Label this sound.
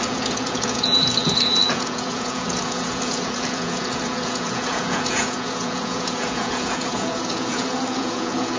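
induction cooktop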